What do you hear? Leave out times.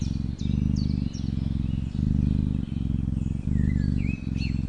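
Kitten purring steadily, a low hum that swells and dips in an even rhythm with its breathing. Birds chirp and trill in the background.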